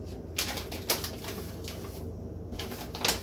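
Plastic food packaging crinkling and rustling as bags are handled, a few short crackles about half a second in and again near the end, over a steady low hum.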